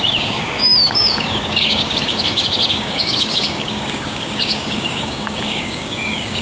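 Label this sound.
birds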